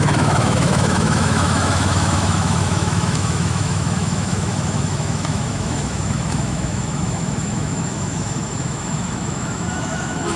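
A motor vehicle going by, its engine and road noise fading steadily away. A thin, steady high-pitched tone runs underneath.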